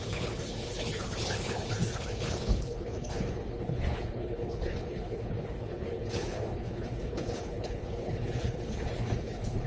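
Kitchen sink tap running steadily while gloved hands are rinsed under it, with a few faint knocks.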